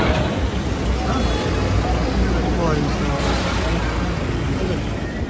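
Indistinct background voices over a steady low rumble of traffic-like ambience, easing slightly toward the end.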